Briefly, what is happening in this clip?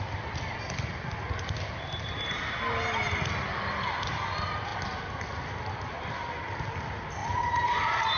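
Indoor volleyball rally in a large gym: repeated sharp ball hits and thuds, with players calling out and spectators' voices that swell several times during play.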